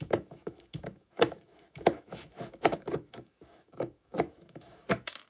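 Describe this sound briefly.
Pliers and end-cutting nippers biting and prying at the rusty rivets of a suitcase's metal latches: bursts of sharp metallic clicks, scrapes and knocks, with short pauses between them.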